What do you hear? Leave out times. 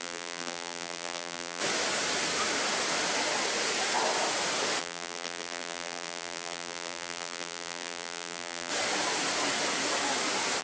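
Black Five steam locomotive 44871 standing and blowing off steam in a steady hiss.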